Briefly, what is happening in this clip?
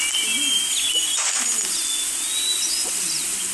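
Birds chirping over a steady outdoor hiss, with scattered short calls.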